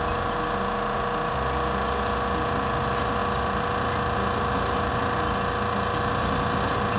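Small electric water pump running with a steady hum, pushing river water through the line to a boat's toilet flush. Its sound gets slightly deeper and fuller about one and a half seconds in.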